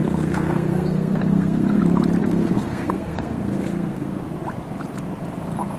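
A motor engine running steadily, fading away after about three seconds.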